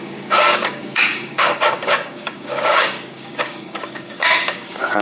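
Etona heavy-duty stapler being loaded: a strip of metal staples and the plastic-and-metal magazine rub and click as the staples are set in the channel and the magazine is pushed back in. There are a few scattered clicks and scrapes, the sharpest near the end.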